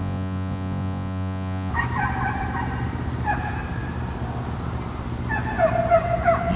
Piertanie, Suwałki, Polen - Piertanie, Suwałki - cows mooing, dog barking, rain setting in
Piertanie, Suwałki - cows mooing, dog barking, rain setting in. One car passing by. [I used Olympus LS-11 for recording]